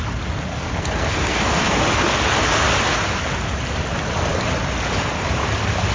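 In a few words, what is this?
waves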